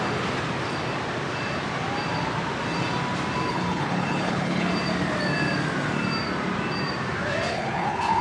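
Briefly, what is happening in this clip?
An emergency siren wailing, its pitch rising and falling in slow sweeps several times.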